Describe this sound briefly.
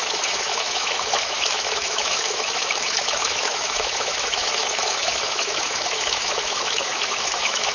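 Shallow river babbling: a steady, even rush of flowing water.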